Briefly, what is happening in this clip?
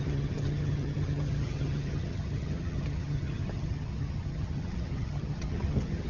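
Steady low rumble of a vehicle's engine and tyres on a rough dirt and gravel track, heard from inside the cabin.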